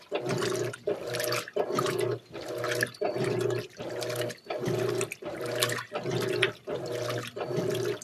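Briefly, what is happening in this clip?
Electrolux LAC 12 top-loading washing machine agitating in turbo mode: the agitator motor hums in rapid, evenly timed back-and-forth strokes while the water and clothes churn and slosh.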